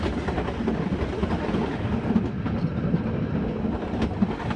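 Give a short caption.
Metre-gauge electric train running along the track, heard from inside its rear cab: a steady rumble of wheels on rail with scattered sharp clicks.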